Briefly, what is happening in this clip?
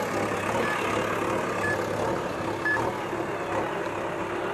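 JCB backhoe loader's diesel engine running as the machine drives.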